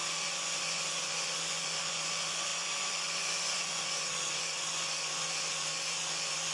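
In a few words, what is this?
angle grinder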